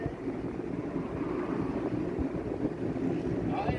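Steady rumble of a moving vehicle driving along a city road, with traffic noise around it.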